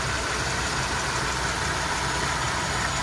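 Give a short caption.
Ford engine idling under the open hood, with a misfire and a ticking that the owner places under the valve covers.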